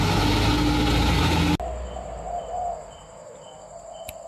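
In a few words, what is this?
dove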